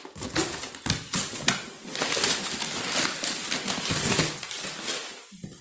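Paper wrapping crinkling and rustling as it is pulled out of a cardboard box, with the box's cardboard flaps scraping and knocking as it is handled. The crackling is dense and continuous, with several sharper knocks, and it eases off near the end.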